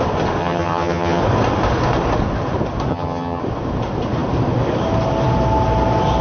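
Running noise of the Kurobe Gorge Railway's narrow-gauge trolley train heard from an open-sided passenger car: a steady, loud rumble of wheels on rail with light clickety-clack. A faint steady whine comes in near the end.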